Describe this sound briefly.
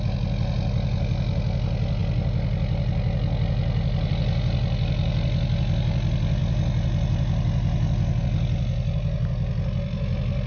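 6.6-litre LBZ Duramax turbo-diesel V8 idling steadily through a 5-inch straight-pipe exhaust, with a fast, even diesel pulse.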